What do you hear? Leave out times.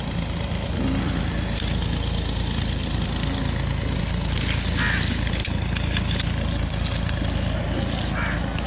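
Steady low outdoor background rumble, with a handful of faint sharp clicks scattered through it.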